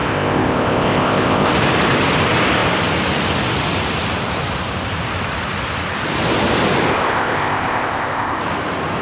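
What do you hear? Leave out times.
Small sea waves breaking and washing up a pebble beach.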